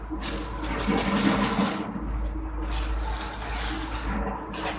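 Ground garam masala being poured from a plastic bag into a plastic spice-box compartment: a soft, hissing trickle of sliding powder, with the bag rustling.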